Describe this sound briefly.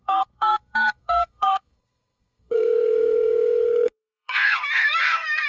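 Phone keypad tones, about eleven quick two-tone beeps in a row.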